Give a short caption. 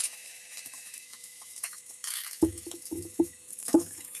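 Rustling and small clicks of a collapsible fabric flash-disc diffuser and a speedlite being handled as the flash is fitted into the disc's mount.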